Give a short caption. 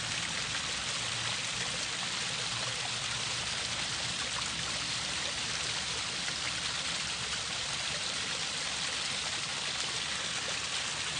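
Backyard pond waterfall.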